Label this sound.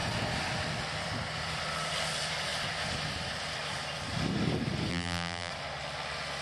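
tractor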